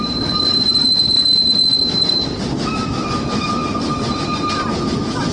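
Train cars rolling along the track with a steady rumble, the wheels squealing in thin high tones that change pitch about halfway through.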